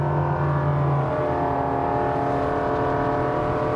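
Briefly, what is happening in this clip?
Outboard engine of a RIB running hard at speed in a turn under throttle, a steady engine note.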